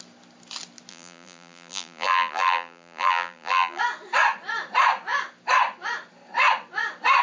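A nine-month-old Italian greyhound barking repeatedly at a person, starting about two seconds in: quick barks about every half second, a loud bark often followed by a softer one. The dog is talking back to its owner in a 'quarrel'.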